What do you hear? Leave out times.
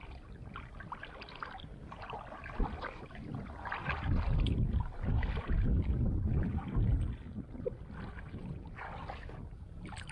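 Shallow water sloshing and splashing around legs wading through it, with gusts of wind buffeting the microphone.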